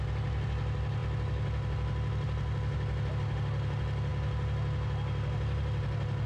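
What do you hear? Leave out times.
Turbocharged six-cylinder engine of a modified John Deere 4020 pulling tractor idling loudly and steadily through its open straight stack.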